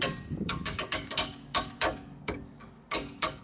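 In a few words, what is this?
hammer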